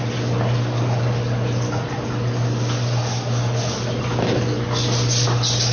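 Scissors snipping through hair, several quick sharp snips near the end over a steady low hum.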